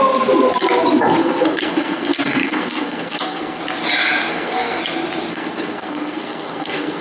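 Seibu 2000 series electric train coming to a stop: its falling motor whine dies away with a thud about a second in. The car then stands still with scattered light clicks and ticks and a short hiss near the middle.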